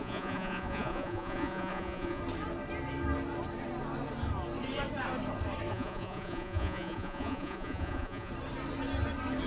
cologne, am hof, domglocken
domglocken abends reflektiert vom carlton haus inmitten des regen altstadtpublikum verkehrs
soundmap nrw - weihnachts special - der ganz normale wahnsinn
social ambiences/ listen to the people - in & outdoor nearfield recordings
23 December 2008, 17:35